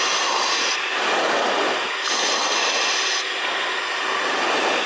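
A person breathing slowly into a live aircraft intercom microphone. Each breath swells as a hiss over a steady background of cockpit noise.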